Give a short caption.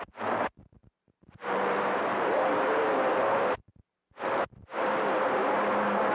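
CB radio receiver on channel 28 giving repeated bursts of static hiss that switch on and off abruptly, about a dozen in all.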